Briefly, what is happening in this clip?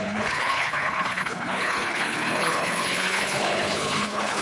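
Two drag cars, a Chevrolet Corvette and a red hatchback, accelerating hard side by side.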